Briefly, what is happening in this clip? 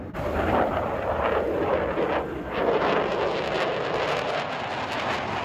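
Loud aircraft engine noise from display flying.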